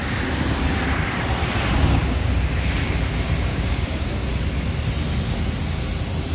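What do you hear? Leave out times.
Compressed-air spray gun hissing steadily, with a low rumble underneath.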